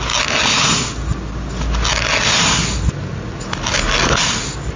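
Knife slicing through a block of kinetic sand: three gritty, crunching strokes about a second each, the third ending in a sharp tap.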